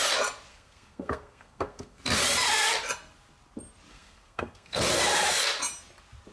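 Cordless drill backing out the screws that hold a boat seat's swivel plate, whining in three runs of about a second each, with small clicks and knocks between the runs.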